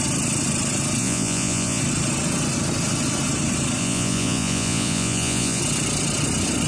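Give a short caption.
Motorcycle tricycle's engine running steadily while under way, with wind and road noise, heard from inside the sidecar.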